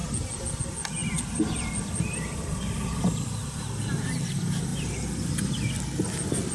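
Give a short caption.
Horse cantering a show-jumping course on grass.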